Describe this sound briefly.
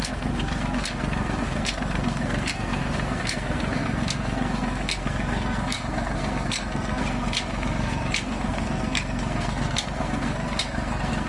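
Tractor diesel engine running steadily at a fixed speed, driving a tubewell pump through a shaft.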